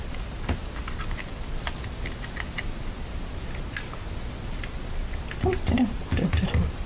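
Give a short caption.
Hands handling cardstock: light taps and paper rubbing as a layered card front is set onto a card base and pressed down onto double-sided tape. A few sharp ticks.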